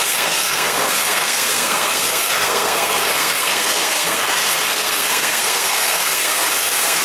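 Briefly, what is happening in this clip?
Gas torch flame hissing steadily as it preheats a heavy aluminum section before TIG welding.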